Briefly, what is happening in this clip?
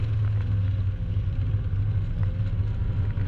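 Nissan 200SX's turbocharged four-cylinder engine heard from inside the cabin while the car is driven at speed. The revs climb and fall repeatedly over a steady rush of road and wind noise.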